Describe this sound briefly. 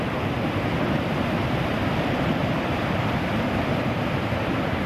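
Rushing water of a rocky forest stream cascading over stones.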